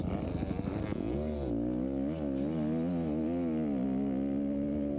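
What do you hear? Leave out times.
Onboard sound of a 250 motocross bike's engine under racing throttle. The revs climb and drop over and over as the rider accelerates, shifts and rolls off around the track.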